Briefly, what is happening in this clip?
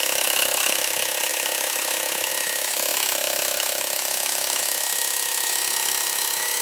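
Homemade crankshaft machine with a flywheel, driven by a small electric motor, running steadily: a continuous mechanical clatter from its moving parts.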